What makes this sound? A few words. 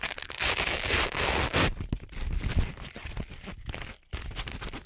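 velcro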